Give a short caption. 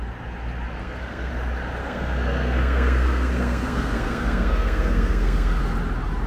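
A car passing along the street.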